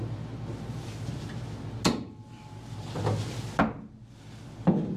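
Sharp knocks and clunks from a deep-reach bar clamp and wooden spacer blocks being handled and tightened against the bulkhead. There are about five separate knocks, the first about two seconds in and the rest close together near the end, over a steady low hum.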